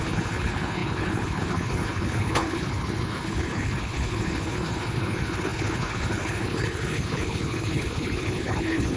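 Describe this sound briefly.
Rebar bending machine's electric motor and gearbox running with a steady hum, with a few sharp clicks and knocks.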